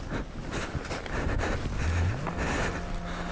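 Gloved hands scraping and crunching snow around a snowmobile stuck on its side in deep powder: scratchy, irregular rustling with short clicks. A faint low hum rises in pitch a little past halfway.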